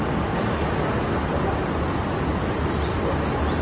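Steady outdoor ambience with a low rumble, and a few faint, short, high bird chirps.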